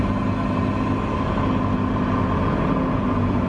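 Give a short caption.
Diesel engine of a John Deere logging machine running steadily under load, heard from inside its cab, with a constant low drone and a steady higher hum.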